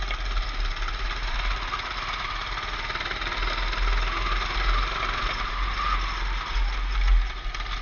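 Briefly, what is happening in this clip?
Small single-cylinder engine of a Baja mini bike running as the bike rides over grass and gravel.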